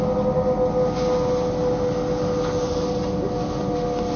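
Passenger train running at speed, heard inside the carriage: a steady low rumble from the wheels and track with a steady hum over it.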